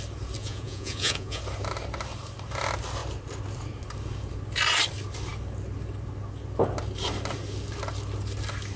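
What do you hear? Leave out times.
Hook-and-loop (Velcro) straps on a leg brace being ripped open and pressed shut.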